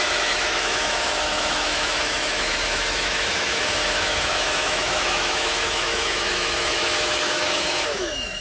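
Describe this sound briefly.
Pressure washer running through a wheeled undercarriage cleaner attachment, its water jets spraying against a vehicle's underbody: a steady loud hiss with a motor hum.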